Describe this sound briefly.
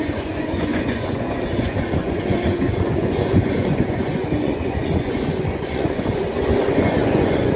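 Moving passenger train heard from its open doorway: steady rumble of wheels on rail with clickety-clack over rail joints and wind rushing past, while express trains pass on the adjacent track.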